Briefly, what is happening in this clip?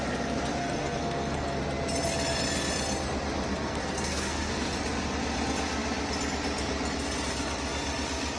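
Ontario Southland Railway diesel locomotives passing over a road crossing.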